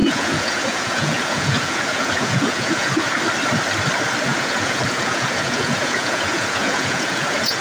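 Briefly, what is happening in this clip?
Small rocky stream running over stones in a low cascade: a steady rush of water, with an occasional sharp click.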